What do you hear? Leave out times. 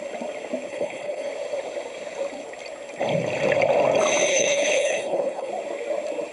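Scuba diver breathing through a regulator underwater.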